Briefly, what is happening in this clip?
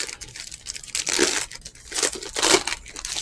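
Foil wrappers of Panini Origins football card packs being torn open and crinkled by hand.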